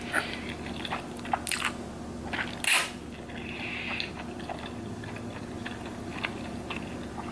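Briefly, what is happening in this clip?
Close-up eating sounds of black bean noodles (jjajangmyeon): slurping and wet chewing, broken by scattered sharp mouth clicks.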